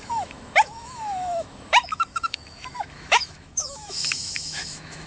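Toy poodle giving a string of short, high-pitched yips and squeaky whines that slide up and down in pitch, a sound likened to a dolphin. It is his fearful, excited reaction to ducks.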